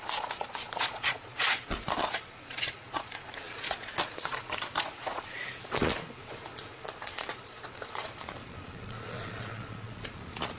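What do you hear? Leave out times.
Plastic shrink-wrap being torn and peeled off a Blu-ray case.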